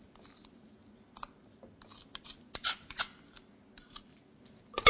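Metal spatula scraping coffee buttercream off a metal spoon onto biscuits: a series of light scrapes and clicks, with a louder clink near the end.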